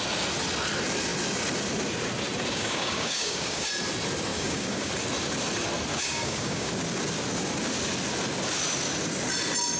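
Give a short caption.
Covered hopper cars of a freight train rolling past at close range: a steady heavy rumble.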